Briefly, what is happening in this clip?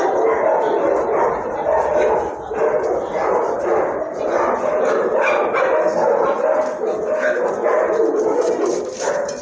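Dogs barking and yipping without a break, many at once, as in shelter kennels.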